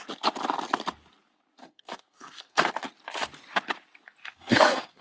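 Footsteps crunching through snow and dry leaves in irregular bursts, with short pauses between.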